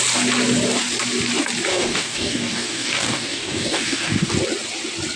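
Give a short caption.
Chickens clucking softly here and there over a steady hiss, with a thin high-pitched tone held throughout.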